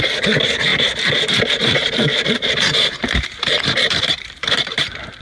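Small hand saw cutting into an ice brick with quick back-and-forth rasping strokes, trimming its edge. The sawing thins out and stops about four and a half seconds in.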